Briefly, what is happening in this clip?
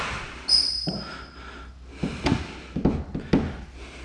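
Squeegee and hands working wet paint protection film on a car hood.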